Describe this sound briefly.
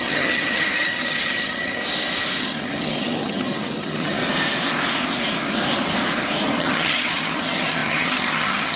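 Embraer Phenom business jet's twin rear-mounted turbofan engines running at taxi power, close by. A steady jet whine, with high tones that drift slowly in pitch.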